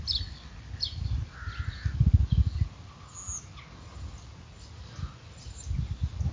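Small birds calling with short, high chirps, about a dozen scattered through. Irregular low rumbles of wind or handling noise on the microphone, louder around the middle and near the end.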